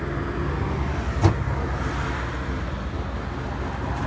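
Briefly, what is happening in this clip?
Cars passing one after another on the road, their noise swelling and fading several times over a low steady hum.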